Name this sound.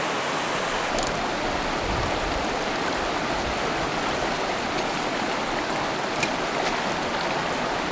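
river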